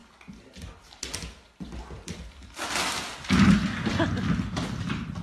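A dog jumps at a wrapped package hung overhead, its paws thudding on a wooden floor. About three and a half seconds in, the package gives way and a load of tennis balls pours out, bouncing and rolling across the wooden floor in a loud clatter.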